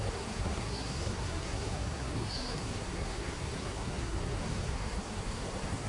Forêt de la Roche Merveilleuse, Réunion - 20181205 120044 lg78rvsa0466 ambiance sonore CILAOS MATARUM
04:56 tec tec mouche, merle-maurice (loin)
08:20 passage hélicoptère de type robinson, exemple à isoler et à mettre à part dans les exemple de nuisances anormales.
les oiseaux chantent plus fort sur le moment mais ensuite s'arrêtent
13:28 nouveau passage hélicoptère
24:08 hélico plus loin
Il s'agit d'un petit robinson de couleur blanche.
28:39 retour calme.
Cet enregistrement est l'occasion de mesurer l'émergence acoustique
5 December 2018